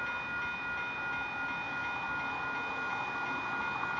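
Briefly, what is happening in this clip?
Railroad crossing warning bell ringing steadily and without pause, with no train passing: the crossing is malfunctioning.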